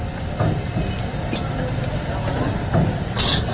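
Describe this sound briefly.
Mutton karahi sizzling in the pan over a steady low roar, with the cooking ladle knocking and scraping against the metal karahi now and then. Voices in the background.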